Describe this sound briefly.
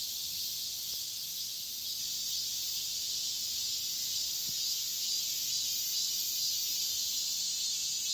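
A loud chorus of cicadas buzzing, a steady high-pitched drone with a fine pulsing texture.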